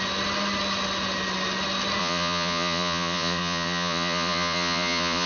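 Electric mixer running steadily on high speed, beating raw eggs in a bowl.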